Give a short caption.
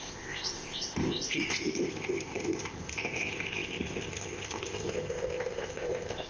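Water poured into a Morphy Richards coffee maker's water tank.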